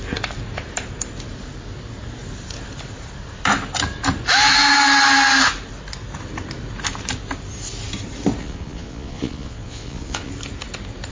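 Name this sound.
electric screwdriver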